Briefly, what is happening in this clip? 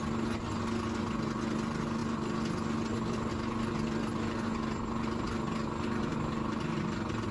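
Steel Eel roller coaster train climbing its chain lift hill: the lift chain and anti-rollback ratchet clatter rapidly and steadily under the cars, with a steady mechanical hum underneath.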